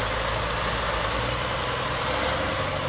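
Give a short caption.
Caterpillar C12 inline-six turbo diesel in a Freightliner Century Class semi truck, idling steadily.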